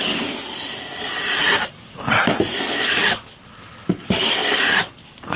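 Metal bench plane shaving a rosewood fretboard by hand, pushed in a run of long strokes with short pauses and a light knock between them, the blade set at a slight angle and now taking thin shavings off the rosewood while cutting a shallow radius.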